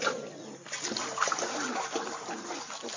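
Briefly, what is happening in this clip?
Hands scrubbing and splashing water inside a clay water pot, in short repeated strokes, with a dog's voice heard at times.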